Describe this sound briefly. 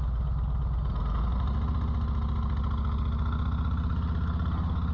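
Harley-Davidson Road King's V-twin engine idling.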